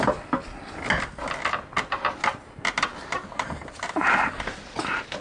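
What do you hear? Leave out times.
E46 BMW oil pan being wiggled and worked loose from under the engine, with irregular clicks, clunks and a little scraping of metal against metal as it is eased down past the cooler hoses.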